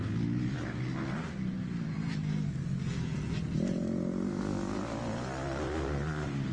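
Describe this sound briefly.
Motocross bike engine revving up and dropping back again and again as it accelerates, shifts and slows around a dirt track.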